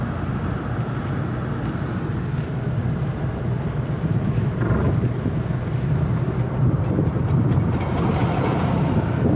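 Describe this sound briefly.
Car driving at motorway speed, heard from inside the cabin: a steady engine hum under road and wind noise.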